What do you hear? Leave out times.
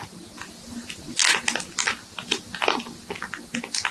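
Thin clear plastic packaging sleeve crinkling and crackling in the fingers as a paper insert is worked out of it.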